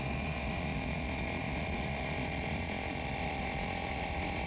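Portable electric tyre inflator running with a steady buzzing whine, pumping air through its hose into a mountain bike's front tyre.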